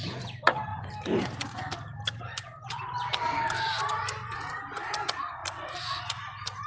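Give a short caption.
Chickens clucking and calling in the background.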